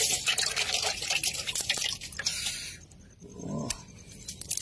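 A fish thrashing in shallow water in a metal basin, a dense patter of splashes for about two and a half seconds that then dies away. A few light clicks follow near the end.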